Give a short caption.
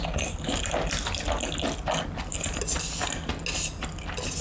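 Close-miked chewing and slurping of saucy cheese stir-fried ramyeon noodles, with wooden chopsticks clicking and scraping on a steel tray. The sound is a string of wet mouth smacks and sharp utensil clicks.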